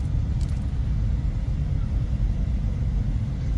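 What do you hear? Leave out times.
Steady low rumble of outdoor background noise.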